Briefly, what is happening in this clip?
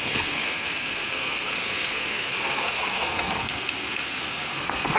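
Mountain stream running steadily, with scattered splashes and sloshing from a landing net and hands being worked in the shallow water at the bank.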